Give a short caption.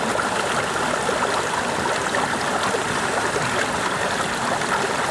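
Shallow rocky stream running over stones in a steady rush of water.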